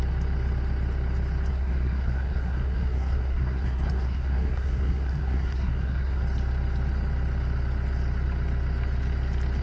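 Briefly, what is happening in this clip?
Steady low drone of the motor driving a homemade engine rotator as it slowly turns a 6-71 Detroit Diesel block over.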